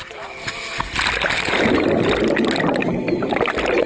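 Water slide run ending in the pool: the rider's wet sliding gives way, about a second in, to a splashdown and then loud churning, bubbling water noise heard underwater through the GoPro's housing, which eases off just before the end.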